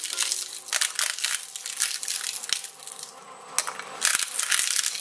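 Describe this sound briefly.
Twin-shaft shredder running over a steady motor hum.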